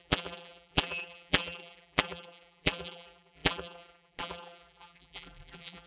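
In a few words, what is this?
gunshot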